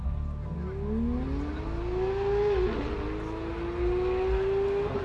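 A car engine accelerating hard, its pitch climbing, dropping briefly at a gear change about two and a half seconds in, then climbing again before falling away near the end.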